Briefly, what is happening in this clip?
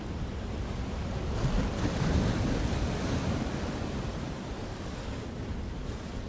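Ocean surf.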